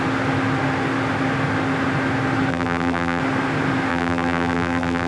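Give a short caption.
Steady mechanical hum with a constant low tone, like electrical equipment or a cooling fan running.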